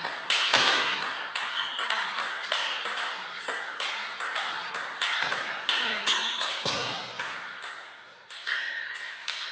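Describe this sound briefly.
Table tennis rallies: the ball clicking off the bats and bouncing on the table in quick succession.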